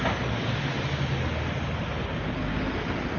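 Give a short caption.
City street traffic: a steady mix of engine and tyre noise.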